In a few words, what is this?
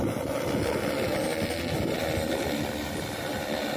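drone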